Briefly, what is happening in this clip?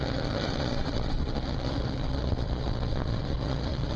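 Suzuki V-Strom motorcycle engine running steadily while riding at road speed, under a constant rush of wind and road noise.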